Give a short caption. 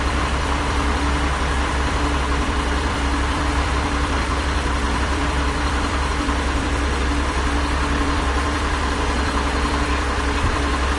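A 1996 Volvo WX64 garbage truck's diesel engine runs steadily at raised revs with a held whine.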